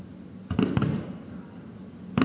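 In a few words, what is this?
fireworks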